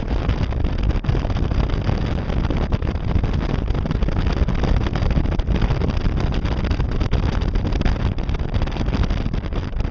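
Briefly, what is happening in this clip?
Steady, loud rush of wind on the microphone of a camera riding in a moving car, with the car's running noise under it.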